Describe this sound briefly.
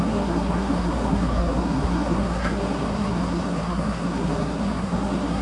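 Mid-1980s Emerson Quiet Kool 7000 BTU window air conditioner running on cooling, working as it should: its rotary compressor and fan give a steady hum with rushing air.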